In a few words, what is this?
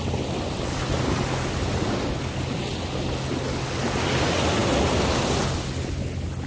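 ocean waves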